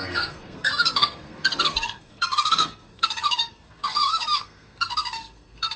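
Capuchin monkey squeaking while being tickled on its belly. It gives a run of about eight short, high, wavering squeaks, roughly one a second.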